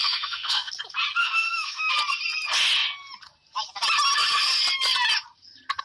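Several gamefowl roosters crowing over one another in long, overlapping calls, with a short noisy rush about two and a half seconds in. The crowing stops for a moment near the end.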